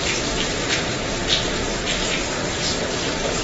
Le Fau, France - The sleet shower evening
During all the evening, a brutal sleet shower is falling on a small very solitary hamlet named Le Fau, in the Cantal mountains. From the front of a small degraded building, water is falling on the ground.